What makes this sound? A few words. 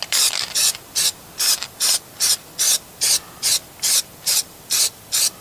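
spray can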